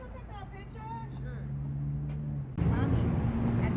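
Outdoor ambience: people talking faintly over a steady low hum, which gets louder about three seconds in.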